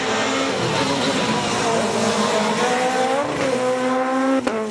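Peugeot 207 S2000 rally car's four-cylinder engine revving hard under acceleration, its note dropping at each gear change and climbing again. A single sharp click near the end.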